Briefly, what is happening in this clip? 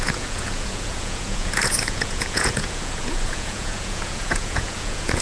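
Handling noise: a handful of brief knocks and rustles as squishy toys and their packaging are moved about.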